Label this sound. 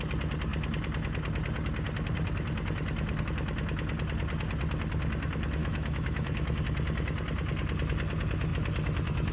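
boat engine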